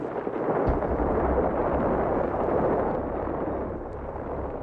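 Deep, rolling rumble of an avalanche released by blasting. A low thud comes about a second in, and the rumble swells and then runs on steadily.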